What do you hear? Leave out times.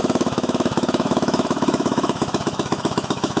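Briggs & Stratton 5 hp single-cylinder flathead engine running with an even, rapid firing beat.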